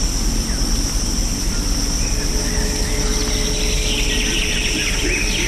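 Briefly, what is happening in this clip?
Forest ambience: a steady high-pitched insect drone.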